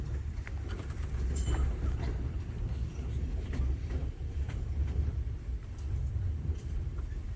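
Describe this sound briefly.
KTM Senandung sleeper coach running at speed, heard from inside the carriage: a steady low rumble with irregular clicks and knocks from the wheels and coach body.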